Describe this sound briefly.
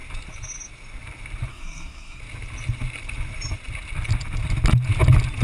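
Mountain bike rolling fast downhill over a rough dirt trail: a steady low rumble from the tyres with sharp knocks and rattles from the frame and parts whenever it hits bumps, loudest in short clusters.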